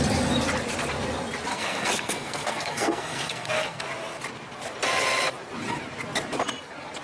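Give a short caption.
Epson L805 inkjet photo printer running its initial ink charge, its internal motors whirring in short bursts with scattered clicks.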